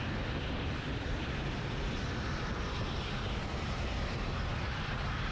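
Passenger train running at speed: a steady rushing noise of wheels on rail and wind across the microphone.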